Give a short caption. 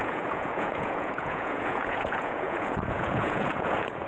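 Stream water rushing steadily, with splashing and rustling as a dip net is pushed and worked through the water and dead reeds of the bank.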